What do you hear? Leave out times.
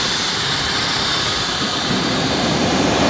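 Fendt 936 Vario tractor's six-cylinder diesel engine running steadily under load, hooked to a Veenhuis slurry tanker.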